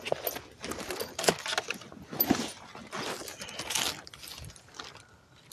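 Irregular rustling, clicking and small rattles as the rider shifts on the bike under a plastic tarp roof, with the phone handled close to the mic.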